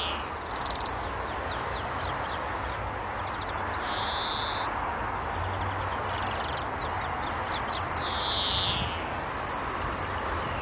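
European greenfinch singing: four long, wheezy buzzing notes about every four seconds, two of them sliding down in pitch, with quick twittering trills between them, over a steady hiss.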